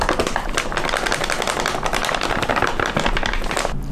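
A flour bag crinkling as it is tipped and shaken to pour flour into a plastic bowl, a dense run of small crackles that stops just before the end.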